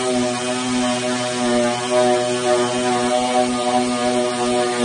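Pneumatic dual-action (DA) orbital sander running steadily while sanding body filler on a steel door panel: an even motor whine over the hiss of the paper on the filler.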